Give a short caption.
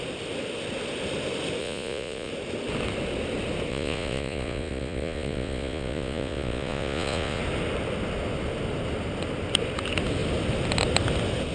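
Steady rush of sea water washing among rocks.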